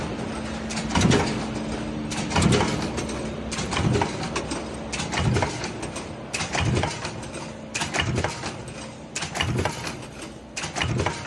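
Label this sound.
stamping press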